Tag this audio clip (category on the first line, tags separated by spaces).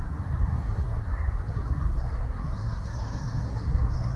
Soundscapes > Nature
alice-holt-forest field-recording natural-soundscape phenological-recording raspberry-pi soundscape